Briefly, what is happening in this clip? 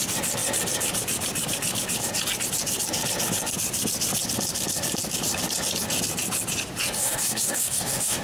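Micro-Mesh 2400-grit abrasive sheet rubbed by hand over a cured epoxy patch on a glazed ceramic plate, in short repeated strokes pressed in one direction only. This is the buffing stage that takes the orange-peel texture out of the fill and levels it flush with the glaze.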